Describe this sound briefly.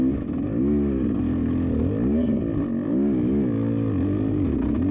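Dirt bike engine under way on a rough trail, revving up and down over and over as the throttle is worked, with a few brief drops in the engine sound.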